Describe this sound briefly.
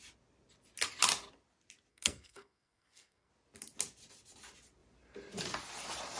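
Irregular clicks and taps of small objects being handled.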